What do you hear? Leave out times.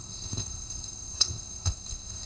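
A few short, sharp metal clicks and taps from locking pliers and a hand seamer gripping a thin welded steel coupon as it is bent back and forth, a bend test of the flux-core weld. Between the clicks it is faint.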